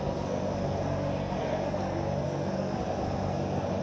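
Steady drone of running machinery with a low hum.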